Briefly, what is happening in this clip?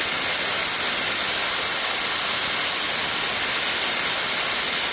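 Loud, steady white-noise static hiss with no rhythm or tone in it, like a blank or dropped-out stretch of old videotape.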